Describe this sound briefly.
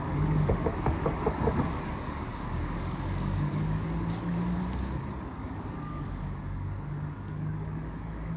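Low, steady engine-like rumble with pitched tones that shift up and down, as from a motor vehicle running.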